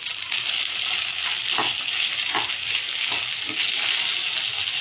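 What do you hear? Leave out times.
Cooked rice sizzling in hot oil in a kadai as it is stirred and tossed with a slotted wooden spatula, with a steady hiss and irregular knocks of the spatula against the pan.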